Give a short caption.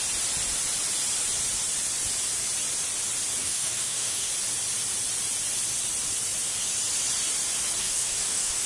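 1000 W fiber laser cutter slicing 1.6 mm stainless steel sheet: a loud, steady hiss of assist gas jetting from the cutting head through the cut.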